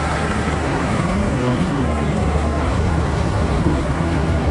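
Heavy road traffic with trucks passing: a steady low engine rumble under constant tyre and road noise.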